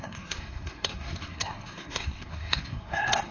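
Scattered light clicks and ticks at irregular spacing, with faint children's voices in the background and a child calling out briefly near the end.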